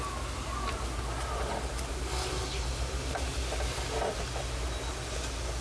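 A steady low hum with faint rustling and a few soft clicks, as of hay and fur bedding being disturbed.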